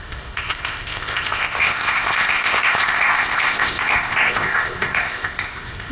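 Audience applauding with many quick hand claps. It starts about half a second in, builds, then thins out near the end.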